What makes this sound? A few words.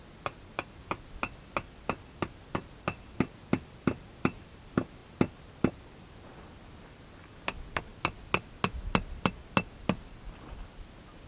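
wood stove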